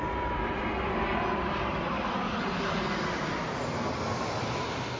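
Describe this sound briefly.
Twin-engine jet airliner on final approach passing low overhead.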